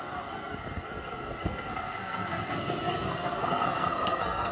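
A Melbourne electric tram runs past close by on street track, a steady high whine over the rumble of its wheels on the rails, growing louder as it comes level. There are a few sharp clicks about three and a half seconds in.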